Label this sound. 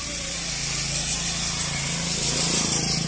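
engine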